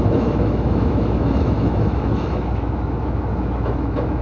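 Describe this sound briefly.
Diesel engine of an ET122 railcar running with a steady low drone.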